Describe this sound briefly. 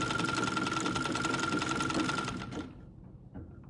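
Vintage Singer sewing machine running in two long runs.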